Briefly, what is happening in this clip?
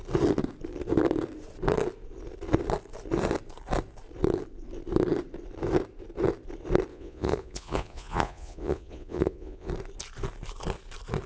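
Close-up crunching and chewing of frost-covered frozen chunks, with many sharp crunches in quick, uneven succession.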